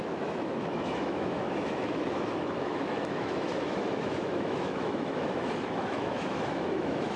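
Freight tank wagons rolling along the yard tracks, their wheels on the rails making a steady rolling noise.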